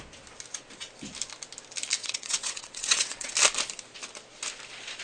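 Foil wrapper of a Panini Prizm basketball card pack crinkling as it is torn open by hand: a quiet crackle that builds about one and a half seconds in and fades near the end.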